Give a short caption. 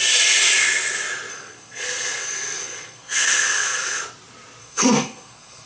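A man breathing in and out loudly and forcefully, three long hissing breaths, as he braces himself.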